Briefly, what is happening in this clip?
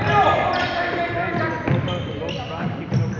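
A basketball bouncing on a hardwood gym floor during play, in short sharp knocks, with people's voices calling out across the gym.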